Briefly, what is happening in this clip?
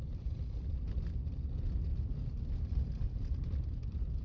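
Steady low rumble of a vehicle driving slowly on a dirt road, heard from inside the cab: engine and tyre noise.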